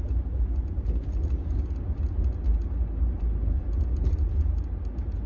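Road noise inside the cab of a 2019 Ram 1500 on rough pavement: a steady low rumble with scattered light ticks and knocks, one a little stronger about four seconds in. These are the little thud-clunk and rattle from the front suspension that the owner puts down to worn sway bar bushings.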